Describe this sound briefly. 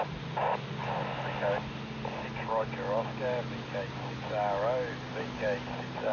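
Amateur satellite FM downlink heard through a Yaesu FT-817 receiver's speaker.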